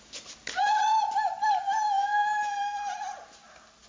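Puppy giving one faint, high whine of about two and a half seconds, wavering at first, then holding steady before fading.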